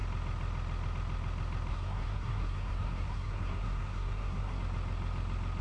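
Dodge Ram's 24-valve 5.9 Cummins inline-six turbo diesel with a VP44 injection pump running steadily through a straight-piped exhaust. It is cold-started at about −25 and held in its raised high idle with only three cylinders firing.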